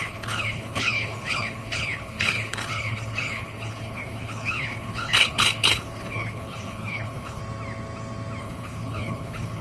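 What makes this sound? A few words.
bird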